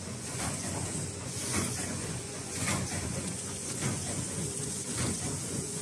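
Toilet-paper roll packaging line running: a steady machine hum with a high hiss, and a sharp stroke repeating about once a second as the wrapping machine cycles.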